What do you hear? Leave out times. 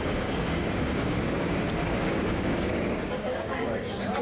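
Airport terminal ambience of background voices and footsteps.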